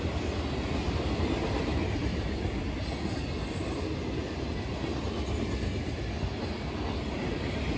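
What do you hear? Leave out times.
Florida East Coast Railway rock train's hopper cars rolling past: a steady, loud rumble of steel wheels on the rails.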